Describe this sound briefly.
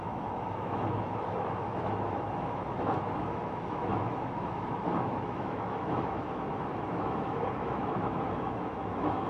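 Kobe Municipal Subway 6000 series train with Hitachi hybrid-SiC inverter running between stations: a steady running noise of wheels on rail, with faint ticks.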